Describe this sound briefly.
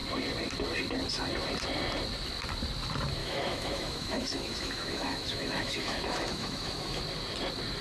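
Hushed whispering, too faint to make out, with scattered sharp clicks and rustles, over a steady high-pitched drone.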